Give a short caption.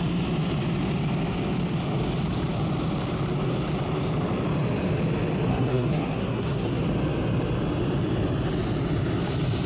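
A fixed-wing aircraft's engines flying past, loud and continuous.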